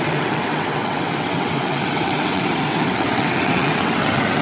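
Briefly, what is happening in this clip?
Tractor engines running as a line of tractors drives past on the road.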